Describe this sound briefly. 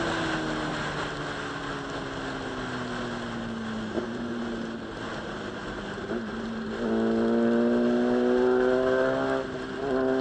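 Inline-four sport motorcycle engine on the move, with wind rushing over the microphone.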